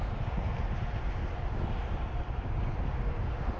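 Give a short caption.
Wind rushing and rumbling steadily over the microphone of a camera on a moving bicycle.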